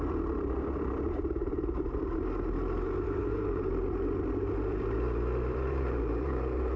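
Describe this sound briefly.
Off-road dirt bike engine running hard under way, its pitch rising and falling with the throttle.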